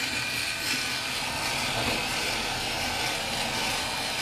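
SURKER KS-9390 rotary electric shaver running steadily while pressed to the face. Its heads cut a day or two of stubble smoothly, without pulling the hair, making an even, mostly high-pitched noise.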